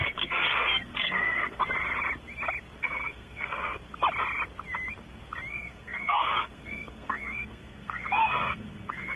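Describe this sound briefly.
Barn owls calling.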